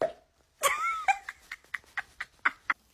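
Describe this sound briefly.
A cat gnawing on an orange plastic tube, its bites making a run of sharp clicks.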